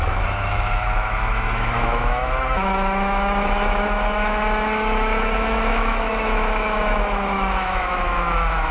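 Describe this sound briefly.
Racing kart's two-stroke engine at race pace, its pitch climbing as it revs out and dropping off again several times in a row as it brakes for corners and accelerates away.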